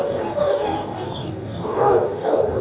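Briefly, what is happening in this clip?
Dogs in a shelter kennel block barking again and again, sharp barks coming throughout over a steady background of more barking and yipping.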